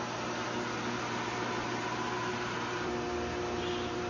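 Electric chakki flour mill grinding wheat into atta, its belt-driven motor and grinder running steadily: a constant hum with several steady tones over an even hiss.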